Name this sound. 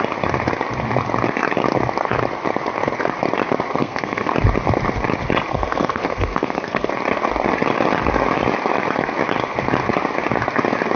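rain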